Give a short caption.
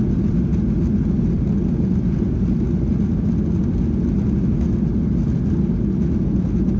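Boeing 737-800's CFM56-7B jet engines at takeoff thrust, heard from inside the cabin as a loud, steady, deep rumble through the takeoff roll and lift-off.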